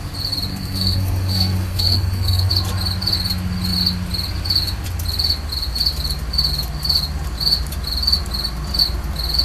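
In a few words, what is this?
cricket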